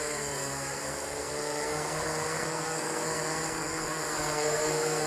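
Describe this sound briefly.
Yuneec Q500 quadcopter fitted with float pontoons: its four motors and propellers start abruptly and run at flying speed, the pitch of the propeller hum drifting up and down without settling as the motors change speed in flight.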